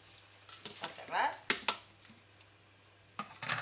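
Stainless steel food-processor jug and its lid being handled: a few light clinks, a rising scrape about a second in, a sharp knock, then a short clatter near the end.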